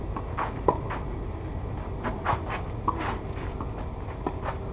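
Tennis rally on a clay court: sharp pops of the racket hitting the ball about a second in and again about three seconds in, with scratchy scuffs of shoes sliding on the clay between strikes.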